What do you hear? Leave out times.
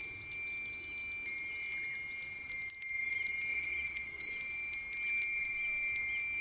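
A set of five Japanese fūrin wind chimes ringing together in the breeze: Myochin iron fire-tong rods, Nambu cast-iron bells, a Nousaku chime and a sanukite stone chime.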